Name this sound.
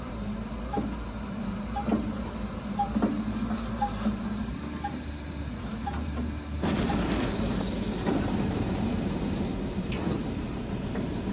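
drill rig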